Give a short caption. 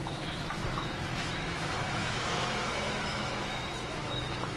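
Steady low rumble with a few light metallic clinks: a metal strainer ladle knocking against a large stockpot of pho broth at a rolling boil.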